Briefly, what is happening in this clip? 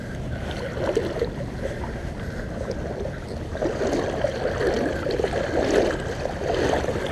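Shallow river water sloshing and splashing irregularly close by, with wind rumbling on the microphone, while a hooked steelhead is played in at the water's edge.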